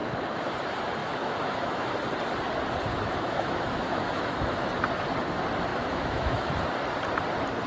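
Steady rushing of a flowing river, with wind buffeting the microphone and a couple of faint short ticks.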